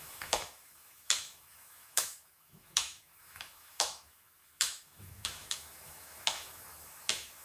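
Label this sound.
slime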